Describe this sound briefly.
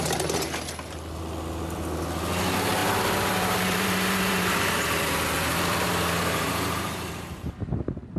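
Case MXM155 tractor engine running steadily under load while it pulls a tine cultivator through the soil, its pitch shifting a few times.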